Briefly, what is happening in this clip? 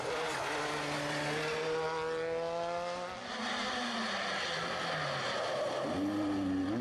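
Rally car engines at full throttle passing on a stage.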